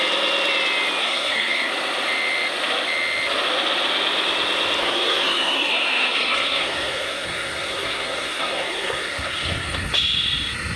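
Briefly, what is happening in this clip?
Radio-controlled scale construction machines working.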